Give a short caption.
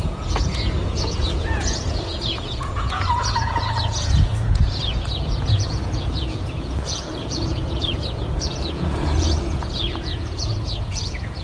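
Small birds chirping constantly, many short high chirps overlapping one another, over a steady low rumble.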